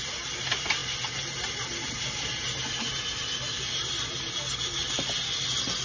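Garlic-and-herb seasoning paste sizzling gently in hot oil in a stainless steel pot: a steady hiss with a few faint crackles.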